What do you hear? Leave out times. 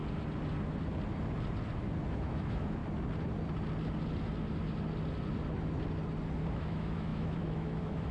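Jet boat's 250 hp outboard jet motor running at speed, a steady engine note under a loud rush of wind and water spray.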